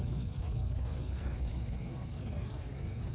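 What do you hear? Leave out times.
Steady high-pitched chorus of insects such as crickets, unbroken throughout, over a low rumble.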